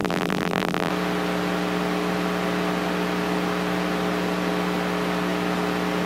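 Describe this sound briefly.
Steady electrical mains hum: a low, unchanging tone with a stack of evenly spaced overtones over faint hiss, with no other sound.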